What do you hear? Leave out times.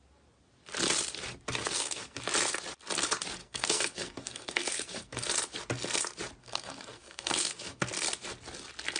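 Thick slime being squeezed, stretched and kneaded by hand, giving sticky pops and crackles.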